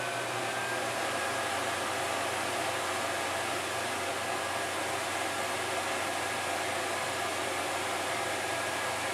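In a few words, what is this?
vacuum cleaner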